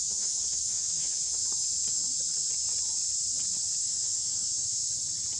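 Steady, high-pitched insect chorus: a continuous buzz with no break or change in pitch.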